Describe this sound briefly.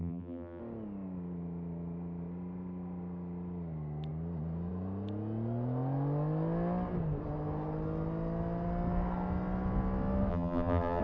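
Triumph Daytona 660's three-cylinder engine heard onboard while riding.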